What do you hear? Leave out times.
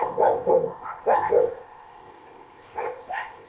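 Muscovy ducks calling.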